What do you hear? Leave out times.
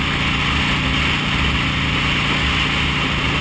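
V-twin cruiser motorcycle engine running steadily at cruising speed, with the pitch shifting slightly a couple of times, under a steady rush of wind and road noise over the bike-mounted microphone.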